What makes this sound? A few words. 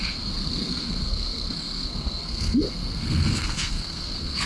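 outdoor ambience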